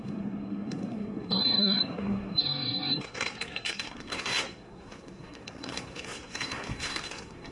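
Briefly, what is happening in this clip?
Air fryer running with a steady hum.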